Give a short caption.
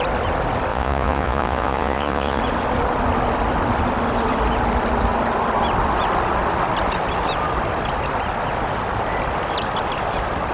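Steady outdoor background hiss picked up by a nest-camera microphone.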